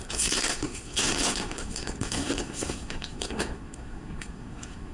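A foil pack of Topps Gold Label baseball cards being torn open and its wrapper crinkled, in a run of crackling bursts that dies down about two-thirds of the way through, leaving a few faint clicks.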